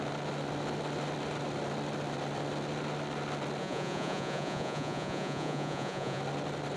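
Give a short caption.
Propeller airplane in flight heard from a camera on its wing: a steady drone of engine and propeller under heavy rushing airflow.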